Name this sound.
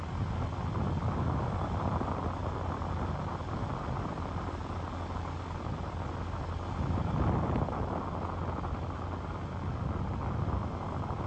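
wind noise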